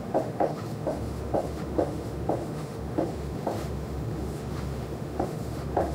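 Dry-erase marker squeaking faintly across a whiteboard in short strokes as words are written, about two strokes a second; the strokes pause about three and a half seconds in, with two more near the end.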